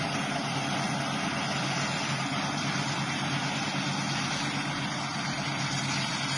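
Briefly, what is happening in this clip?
Rice combine harvester running steadily under load while cutting and threshing rice, a constant diesel engine drone mixed with the hiss and clatter of its machinery.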